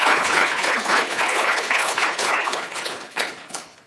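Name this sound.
applause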